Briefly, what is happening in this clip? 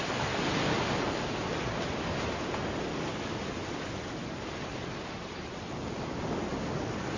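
Ocean surf.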